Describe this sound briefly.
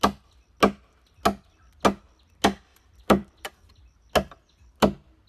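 Machete chopping into a thick green bamboo pole, cutting a notch beside a node.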